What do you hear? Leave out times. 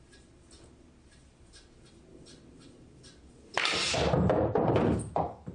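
A pool shot played with a draw stroke.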